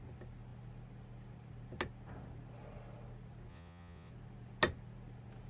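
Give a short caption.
Steel lock pick and tension wrench working the pin stack of a First Watch six-pin padlock.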